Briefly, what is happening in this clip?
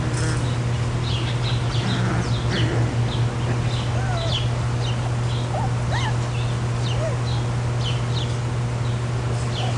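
Rottweiler puppies about three and a half weeks old play-wrestling, with scattered small growls and squeaks. A steady low hum runs underneath, and short high chirps come and go.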